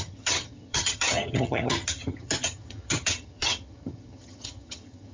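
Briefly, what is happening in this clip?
A long kitchen knife chopping repeatedly into a coconut's husk and shell, partly on a wooden chopping board.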